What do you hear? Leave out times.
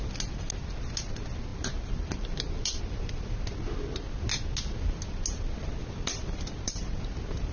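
LEGO plastic bricks clicking and snapping as they are pressed onto each other by hand.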